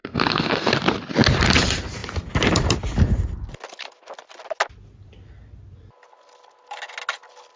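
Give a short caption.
Intermittent clatter, knocks and rustling of objects being handled in a small room, in short irregular bursts.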